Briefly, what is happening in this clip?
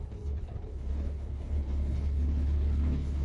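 A motor vehicle passing.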